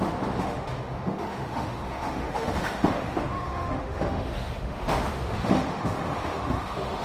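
Combat robots fighting in an enclosed arena: a steady rumble of robot drive motors and machinery, broken by several sharp bangs of robots hitting each other and the arena walls.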